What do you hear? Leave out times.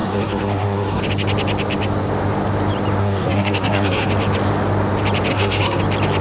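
Insects chirping in short, rapid buzzing trains that come and go irregularly, over a steady low hum.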